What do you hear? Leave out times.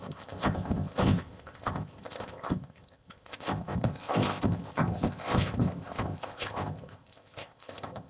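A dock moving.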